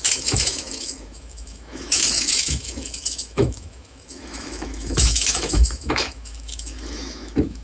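A small bell or rattle on a cat's wand toy jingling in bursts as the toy is swung and batted, with three louder bursts. Soft thumps of a cat's paws landing on a wooden floor come in the second half.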